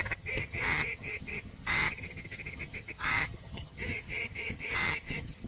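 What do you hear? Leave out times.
Loud duck quacking and rapid chatter, coming in a series of bursts with short gaps between them.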